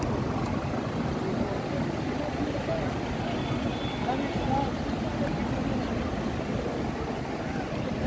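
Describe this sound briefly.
A steady low outdoor rumble, wind noise on a handheld microphone blended with a mountain stream's rush, with a few faint voices of people talking.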